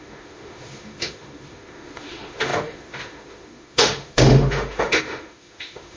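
KDK bathroom exhaust fan running with a steady low hum. Small knocks come through it, then a couple of heavy thumps a little past the middle that die away over about a second.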